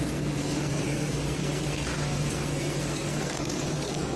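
Shopping cart rolling along a supermarket aisle: a steady low rumble of its wheels on the hard floor, with a few light rattles and clicks, the loudest about three seconds in.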